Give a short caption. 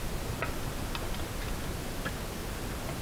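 Magnum hand-lever bench shear cutting sheet metal.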